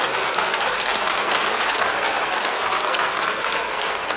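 Studio audience applauding, many hands clapping together, starting to die down near the end.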